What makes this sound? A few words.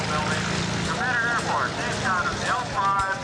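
light aircraft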